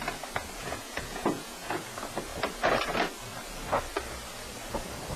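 Rummaging through a drawer: faint, irregular small clicks and knocks of objects being shifted around inside it.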